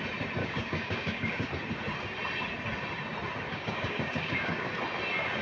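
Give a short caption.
Indian Railways express train's passenger coaches passing by: a steady rush of wheel and rail noise with rapid clattering of wheels over the rail joints.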